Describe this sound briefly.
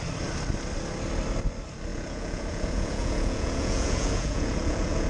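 KTM Duke single-cylinder motorcycle engine running at riding speed under heavy wind noise on the camera microphone, its pitch gliding up and down several times as the throttle changes.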